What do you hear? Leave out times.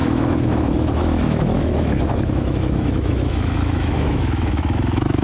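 Camera drone's propellers buzzing steadily, the pitch wavering slightly as it flies.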